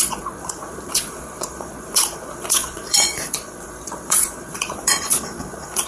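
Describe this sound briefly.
Metal chopsticks clicking and tapping irregularly against a dish as pieces of inari sushi are picked up.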